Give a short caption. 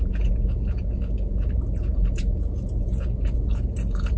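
Close-up chewing of sushi, with many small wet clicks and smacks of the mouth all the way through, over a steady low hum in the car cabin.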